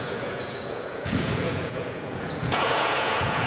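Basketball being played: shoes squeak sharply on the court again and again, the ball bounces, and players' voices call out.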